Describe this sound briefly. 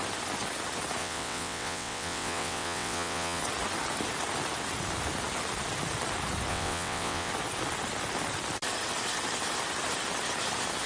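Heavy monsoon rain falling steadily: a dense, even hiss of rain on a wet road and roofs.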